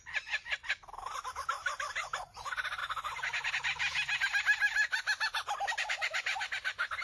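Lyrebird calling with long runs of short, rapidly repeated notes, about ten a second, breaking off briefly just after the start and again about two seconds in. It is a mimic's call that sounds like fowl.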